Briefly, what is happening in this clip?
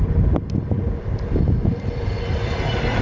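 A DR1A diesel multiple unit passing at speed.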